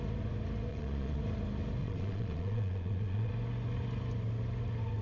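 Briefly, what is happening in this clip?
Side-by-side UTV engine running at low, steady trail speed, a low drone whose pitch drifts only slightly up and down.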